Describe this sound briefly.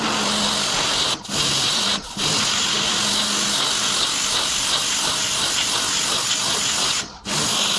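Pressure washer jet blasting onto concrete paving slabs.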